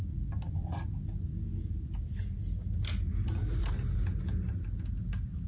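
Scattered small clicks and light rustling handling noises over a steady low hum.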